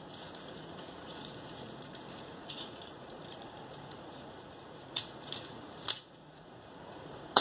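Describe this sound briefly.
Plastic shrink-wrap being picked at, torn and peeled off a hardcover book: irregular crinkling and crackling with scattered sharp clicks and snaps.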